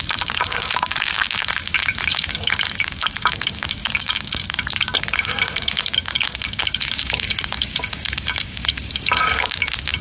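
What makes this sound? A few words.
frying oil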